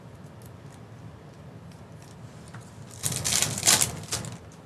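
Low room tone, then about three seconds in, a second or so of crinkling and tearing as a foil trading-card pack wrapper is ripped open.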